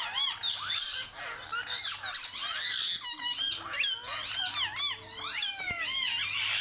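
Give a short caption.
A flock of Indian ringneck parakeets chattering and screeching together, with many overlapping calls gliding up and down in pitch.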